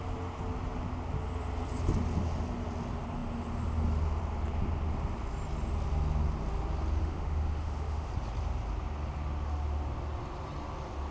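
Low, steady rumble of vehicle engines, louder from about one and a half seconds in and easing near the end.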